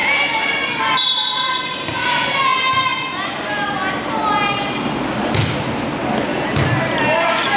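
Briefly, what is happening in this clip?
Volleyball rally in a gym: several sharp slaps of the ball being served, passed and hit, amid near-continuous raised voices of players and spectators calling and cheering.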